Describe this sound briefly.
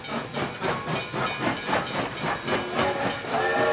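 Steam locomotive drawing in, its exhaust chuffing in quick regular beats under a steady hiss of steam and growing louder.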